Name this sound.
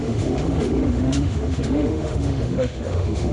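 bird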